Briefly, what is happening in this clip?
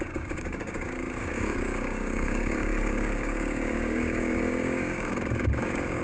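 Dirt bike engine running under throttle with its pitch rising a little.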